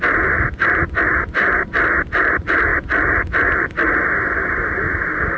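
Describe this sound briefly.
Choyong LC90 radio's speaker hissing with band noise in upper-sideband mode on the 20-metre ham band, no station coming through.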